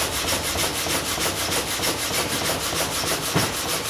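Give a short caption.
Sawmill log saw cutting through timber, a dense rapid rasping.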